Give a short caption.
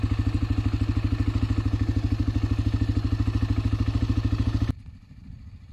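Honda NX250 Dominator's single-cylinder engine idling with a steady, even pulse.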